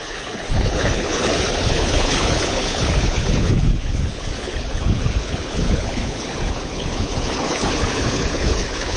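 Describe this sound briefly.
Seawater surging and lapping against rock walls in a narrow channel, with wind buffeting the microphone in low gusts.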